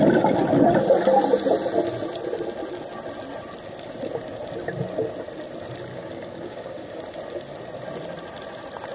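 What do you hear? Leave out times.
Scuba diver's breathing through a regulator.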